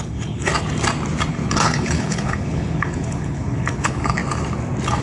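A knife cutting through the crisp, gram-flour-battered crust of a fried nan pakora on a plate: irregular small crackles and clicks.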